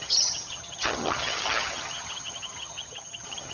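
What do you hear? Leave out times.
Water splashing as a rhesus macaque swims.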